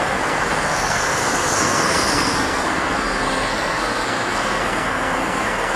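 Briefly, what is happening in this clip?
Go-kart in the pit lane of an indoor track: a loud, steady, even noise with no clear engine note.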